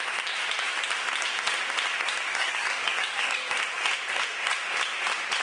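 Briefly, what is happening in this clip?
Audience applauding.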